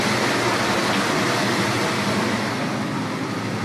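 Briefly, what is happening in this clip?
Running noise of a City Night Line sleeper coach on the move, heard from inside.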